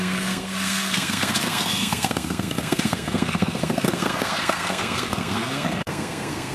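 Mitsubishi Lancer Evolution rally car driven hard on a gravel stage. The engine is held at a steady high note, then breaks into a rapid, rasping pulsing as the car passes and pulls away, and revs up again near the end.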